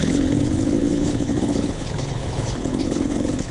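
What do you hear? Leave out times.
Enduro dirt bike engine running as the bike is ridden on a trail.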